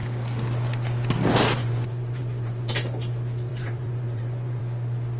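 A camera being set down and settled on the floor: a short rustling scrape about one and a half seconds in, then a few light taps, over a steady low hum.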